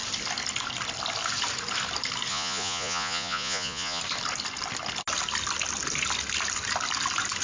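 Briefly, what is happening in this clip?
Water splashing and trickling from the spouts of a small homemade cement fountain into its basin.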